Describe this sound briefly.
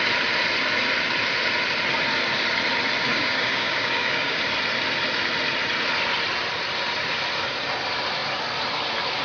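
Pieces of poultry frying in hot oil in a stainless steel pot.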